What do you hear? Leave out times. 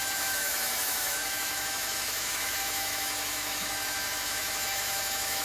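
Belt sander running, with a small wood-and-resin knife handle scale pressed against the abrasive belt: a steady motor whine under the hiss of sanding, with grinding tones that rise and fade as the piece is pressed and eased off.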